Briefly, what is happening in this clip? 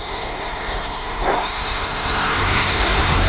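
Electric motor and rotor of an Esky Honeybee Belt CP RC helicopter whining steadily, with a dog giving about five short barks.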